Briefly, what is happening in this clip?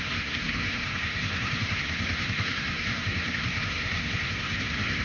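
Can-Am quad ATV engine idling at low revs as the machine creeps through a shallow stream, a steady low engine note over a constant hiss of moving water.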